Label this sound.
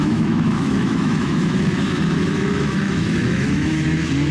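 motocross bikes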